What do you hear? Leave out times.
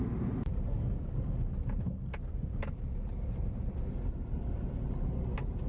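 Car driving along a rough dirt road, heard from inside the cabin: a steady heavy rumble of the engine and tyres, with a few sharp knocks and rattles as the car jolts over the surface.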